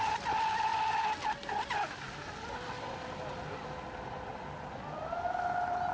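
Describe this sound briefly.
Radio-controlled catamaran speedboat's motor whining at speed, with a steady high pitch.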